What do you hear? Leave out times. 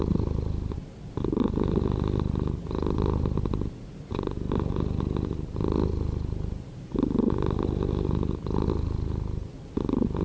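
Domestic cat purring close up.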